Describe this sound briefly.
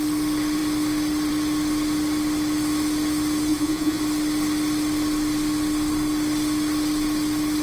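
Hot air rework station blowing steadily while it reflows solder into balls on a chip's pads: an even rush of air over a steady motor hum.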